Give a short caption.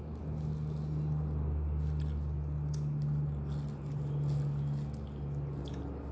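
Close-miked chewing and biting of roti prata.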